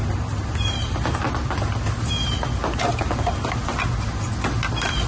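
Scattered small clicks and taps of a plastic balancer module and its wire leads being handled and pushed into an e-bike frame's controller compartment.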